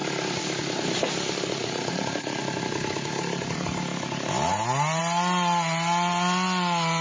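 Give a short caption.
Two-stroke chainsaw cutting into a tree trunk at full throttle, its revs dipping and rising again several times.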